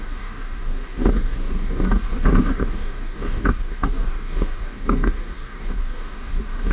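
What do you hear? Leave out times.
2014 Ford F-150 XLT pickup driving over a rough sand track.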